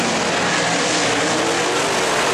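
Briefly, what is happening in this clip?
Dirt late model race cars' V8 engines running hard around the track, several engines blending together, their pitch rising and falling in waves as the cars lift and accelerate through the turns.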